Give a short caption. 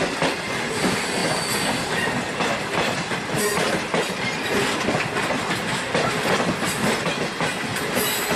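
Stainless-steel passenger carriages of the Indian Pacific rolling past: a steady rumble of wheels with rhythmic clickety-clack over the rail joints, and a few brief high-pitched wheel squeals now and then.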